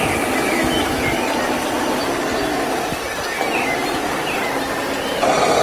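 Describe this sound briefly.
Radio-controlled dump truck driving over dirt and gravel, its electric motor and gears running steadily.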